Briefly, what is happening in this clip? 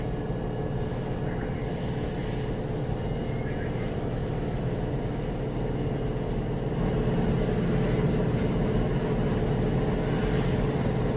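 Keikyu 1500-series train car standing at a platform with its doors open, its onboard equipment giving a steady low hum with a faint tone.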